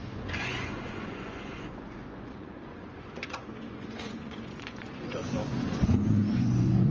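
Ferrari SF90 Stradale's twin-turbo 4.0-litre V8 firing up about six seconds in and then idling steadily, as the hybrid switches from silent electric running to the combustion engine.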